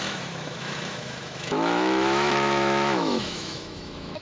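Small ATV engine running, then revved up about two seconds in and held at a steady high pitch for about a second and a half before dropping back, as the rider holds a wheelie.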